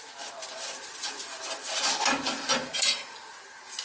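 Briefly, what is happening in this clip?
Hands working inside a gas furnace's burner compartment while swapping its igniter: irregular clicks, scrapes and light metal clatter.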